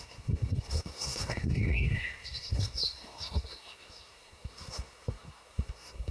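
Birds chirping a few short twittering calls in the first half, over scattered low knocks and thumps that are loudest about one and a half seconds in.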